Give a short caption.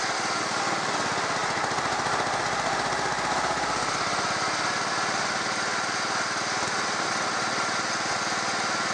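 Stothert and Pitt W28 Mk 1 roller's engine and belt drive running steadily on a test stand.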